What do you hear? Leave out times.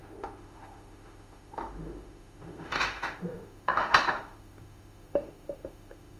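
Aluminium ingots clinking and scraping as they are handled and lowered with steel tongs into the crucible of an electric melting furnace.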